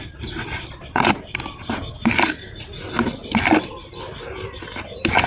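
Metal spoon scraping and tapping against a plastic basin while shrimp paste is mashed and dissolved in water, a short sharp click about every half second.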